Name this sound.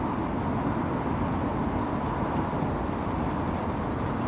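train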